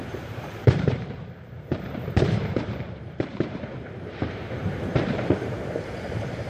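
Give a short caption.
Fireworks and firecrackers going off: many scattered sharp bangs and pops over a continuous crackle.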